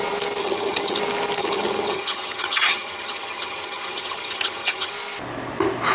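Small clicks and ticks of plastic plug parts and wire being handled, with one sharper click about two and a half seconds in, over a faint steady hum that stops shortly before the end.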